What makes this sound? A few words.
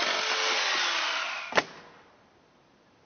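power tool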